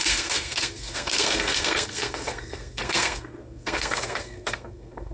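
Paper sewing pattern pieces rustling and crinkling as they are unfolded and handled, in irregular bursts with short pauses.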